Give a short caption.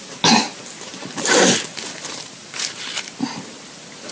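A woman coughing several times.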